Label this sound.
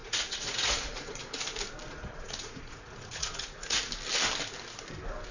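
card pack wrapper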